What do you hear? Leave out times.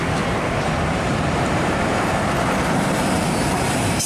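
Highway traffic with heavy diesel cargo trucks passing close by: a steady wash of engine rumble and tyre noise, with the deep engine rumble swelling as trucks go past.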